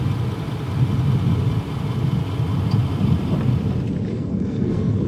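Pickup truck driving: a steady low rumble of engine and road noise.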